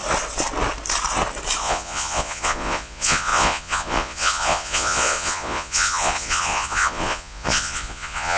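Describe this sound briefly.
Close-miked crunching and chewing of mouthfuls of powdery, snow-like ice, a dense, continuous crackle of crisp bites.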